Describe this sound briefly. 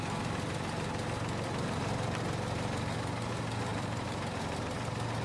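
Work boat's engine running steadily at close range while it drives a rope winch hauling a sunken car up from the seabed.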